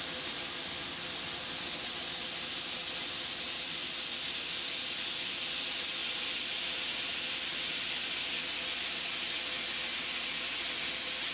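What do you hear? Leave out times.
Aslan US1-420 17-inch aluminium upcut saw running.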